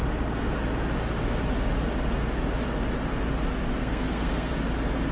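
Steady road noise of a moving car heard from inside the cabin: a constant low rumble with a hiss over it.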